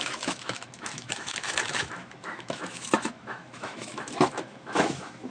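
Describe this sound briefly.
A cardboard trading-card hobby box being opened and its foil card packs handled: scattered knocks and taps of cardboard on the desk.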